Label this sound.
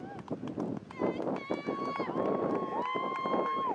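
voices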